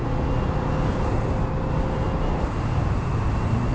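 Kawasaki Z650 parallel-twin motorcycle engine running steadily at road speed, mixed with wind rush on the helmet-mounted camera.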